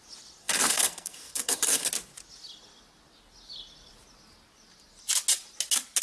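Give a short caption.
Adhesive tape pulled off the roll in short, loud crackling bursts, repeatedly, while it is laid along the ramp as reinforcement. Birds chirp faintly throughout.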